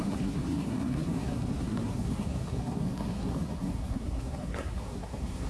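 Food frying in hot oil in a pan: a steady bubbling sizzle with scattered small crackles.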